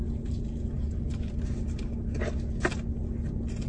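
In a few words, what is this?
eating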